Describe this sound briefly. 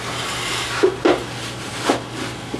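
A plastic cosplay helmet being pulled down over a head in a cloth hood: scattered soft knocks and rustling as it is worked into place.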